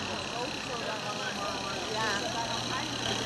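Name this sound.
fire engine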